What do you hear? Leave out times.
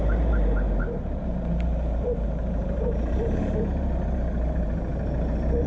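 Mahindra Scorpio SUV engine running with a steady low rumble as the vehicle turns around on a rough dirt road.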